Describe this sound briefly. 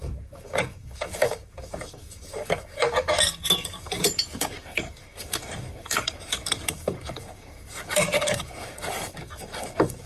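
Irregular metallic clicks, clinks and knocks of hands and tools working on parts in a car's engine bay, with a few sharper knocks now and then.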